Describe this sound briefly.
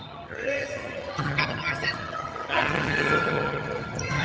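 Basketball bouncing on a gym floor during play, with shouting voices, all echoing in a large gym.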